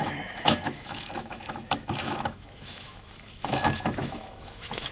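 Socket ratchet clicking, with irregular metal clinks, as the bolts of a flywheel puller are tightened onto a two-stroke Tecumseh mower engine's flywheel.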